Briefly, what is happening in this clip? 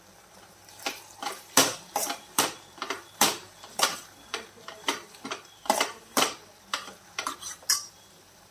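Steel ladle stirring spice powders into a thick mixture of vegetables in a metal pot, knocking and scraping against the pot's sides in sharp, irregular clinks.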